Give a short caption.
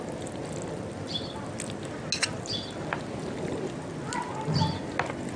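Chopsticks and a metal fork stirring saucy instant noodles in a metal tray.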